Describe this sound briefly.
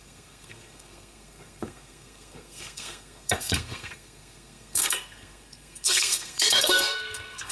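Kitchen knife tapping lightly on a plastic cutting board.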